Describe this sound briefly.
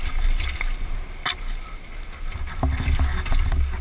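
Downhill mountain bike rattling and knocking over dirt, rocks and roots at speed, heard from a helmet-mounted camera: a constant low rumble with many sharp knocks from hits.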